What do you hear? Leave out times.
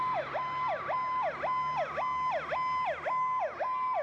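Several fire truck sirens sounding at once.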